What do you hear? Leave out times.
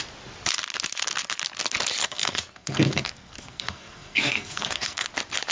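Plastic foil blind-bag packet crinkling and crackling in the hands, with dense irregular crackles, as it is handled and torn open.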